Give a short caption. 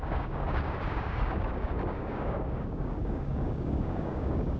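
AutoGyro MTOsport gyroplane's engine and pusher propeller running steadily at low taxi power.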